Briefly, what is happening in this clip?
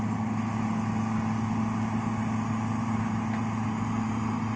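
Heavy diesel engines of a Cat D7R crawler bulldozer and a dump truck running at a steady speed.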